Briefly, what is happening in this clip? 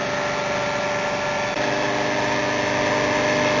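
Homemade iron-core axial flux pulse motor running steadily: a continuous mechanical hum made of several steady tones, which shift slightly in pitch a few times.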